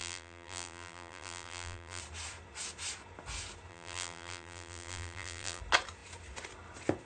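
Cardboard baseball cards slid one by one off the top of a hand-held stack, card rubbing on card in a series of short swishes, with two sharper snaps near the end.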